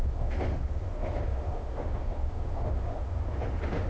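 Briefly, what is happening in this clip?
Passenger train running along the line, heard from inside the carriage: a steady low rumble of wheels on rail, with a few sharp clacks from the track.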